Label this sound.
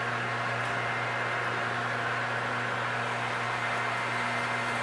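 lathe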